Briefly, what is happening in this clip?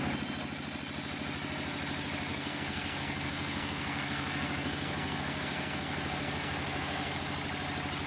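Sawmill band saw running with a steady low hum from its drive, its blade sawing lengthwise through a teak log with a high hiss.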